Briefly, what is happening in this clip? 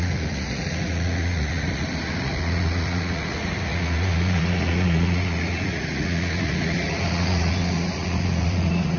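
Pickup truck engine running steadily under load as it tows a flat trailer, a continuous low drone.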